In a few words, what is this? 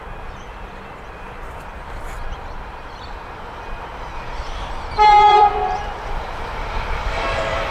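electric train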